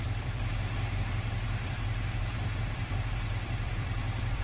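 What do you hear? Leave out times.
A 1974 Dodge pickup truck's engine running as the truck drives in close.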